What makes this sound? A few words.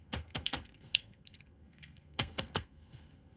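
fidget cube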